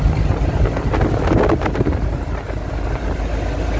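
Scania truck driving: steady low engine and road rumble with wind noise, and a few brief knocks about a second and a half to one and a half seconds in.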